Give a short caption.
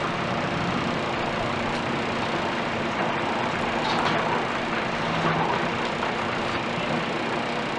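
Steady city street noise with traffic.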